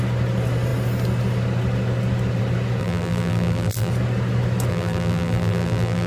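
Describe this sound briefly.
Steady low hum of room noise under a few sharp small clicks.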